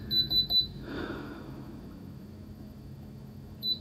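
Diamond Selector II tester beeping in rapid pulses of a high-pitched tone, two short runs in the first second and again near the end, as its probe touches the ring's stones: the beep of a positive diamond reading.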